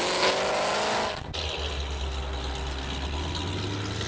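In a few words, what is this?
car engine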